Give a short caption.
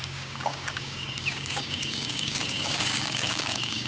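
Forest ambience of birds chirping and insects calling steadily.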